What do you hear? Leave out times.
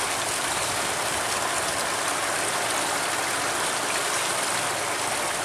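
Steady rushing of flowing stream water.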